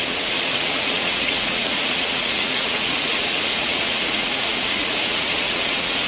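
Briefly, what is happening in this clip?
Water from a garden fountain falling and splashing in a steady, unbroken rush.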